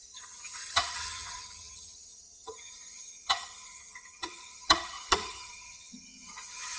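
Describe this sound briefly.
Chopped mustard greens rustling as they are pushed by hand off a plate and drop into an aluminium pressure cooker, with a few sharp clicks along the way.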